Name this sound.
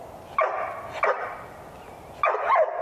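dog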